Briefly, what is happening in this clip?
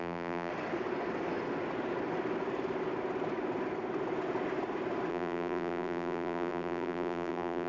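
Diesel-hauled freight train passing at speed, the locomotive's engine and the wagons running by in one steady, loud noise.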